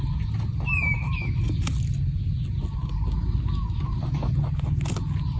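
A rabbit chewing a raw baby corn cob: faint crisp crunches and small tearing bites over a low steady rumble. A short high chirp comes about half a second in.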